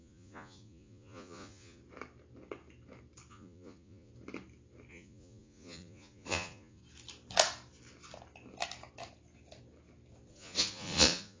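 A person crunching and chewing peanuts with the mouth closed: irregular crunches, a few sharper and louder ones in the second half.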